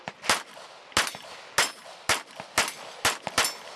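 Pistol shots fired in a rapid string, about two a second, seven strong cracks in all, at steel plate targets that ring faintly when hit.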